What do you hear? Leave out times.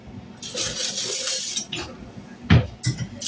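Kitchen tap water running in three short spells, each starting and stopping abruptly, with two sharp knocks in between.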